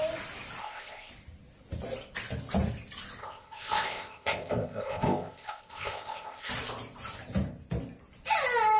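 Bath water in a bathtub: a tap's running stream that stops about half a second in, then scattered splashes and sloshing as a wet cat is rubbed and rinsed by hand. Near the end, a loud drawn-out cry.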